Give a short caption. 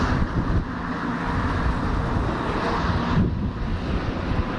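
A Kyushu Odan limited express diesel railcar (KiHa 185 series) running along the track. Its engines and wheels make a steady, continuous rail noise as it passes.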